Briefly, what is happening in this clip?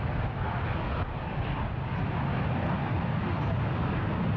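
NASA T-38A Talon's twin General Electric J85 turbojets at takeoff power as the jet rolls down the runway: a steady, loud jet noise.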